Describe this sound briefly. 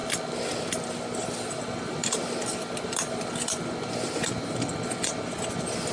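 Carving knife whittling wood by hand.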